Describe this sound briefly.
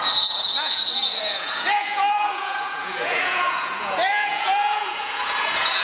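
Youth handball game in a reverberant sports hall: shoes squeaking on the hall floor, the ball bouncing, and young players' voices calling out.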